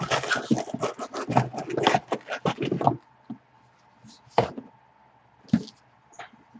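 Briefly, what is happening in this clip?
A cardboard shipping case being cut open with scissors and unpacked.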